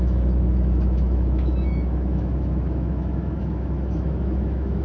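Class 172/0 Turbostar diesel multiple unit heard from inside the carriage while running along the line. Its underfloor diesel engine and transmission give a steady low drone, with running noise from the wheels and track.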